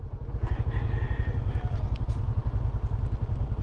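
Motor scooter engine idling with a steady low pulse.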